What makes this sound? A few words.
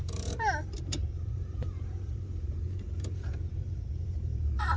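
car engine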